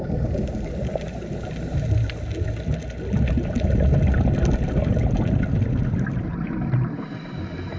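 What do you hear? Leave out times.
Underwater sound picked up through a camera housing on a scuba dive: the gurgling and rushing of exhaled regulator bubbles. The sound shifts abruptly a few times.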